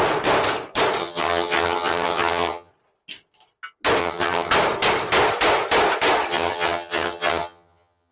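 Hammer striking a sheet-metal panel, hammering a bent edge down to straighten it: fast ringing metal clangs at about three a second, in two runs of a few seconds with a short pause between, and one more blow at the end. Really loud.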